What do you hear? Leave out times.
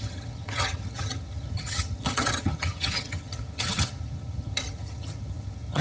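Hands rummaging through craft supplies on a table: scattered small rustles and clicks.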